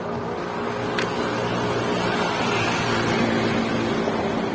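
A motor's steady hum that swells to its loudest about three and a half seconds in and drops off near the end, with a single sharp click a little over a second in.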